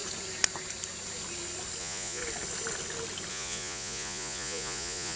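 Pump-fed water running steadily over ribbed sluice matting in a small washer mat, washing black-sand concentrates out of the matting. A sharp click just under half a second in, and a fainter one soon after.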